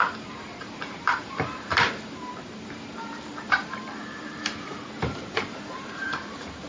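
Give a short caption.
Irregular light clicks and small metal taps, about a dozen, from hand disassembly at the rear of a vintage Sunbeam Mixmaster's motor housing as its back cap and dial are worked off.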